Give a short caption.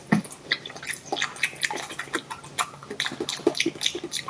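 A person chewing a piece of gummy agar agar jelly: faint wet chewing with many small mouth clicks and smacks.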